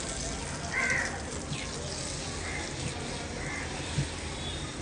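Hot ghee sizzling faintly in the sugar-water and wheat flour in a steel bowl, while a bird calls several times in the background, loudest about a second in. A light tap of a spatula on the bowl comes near the end.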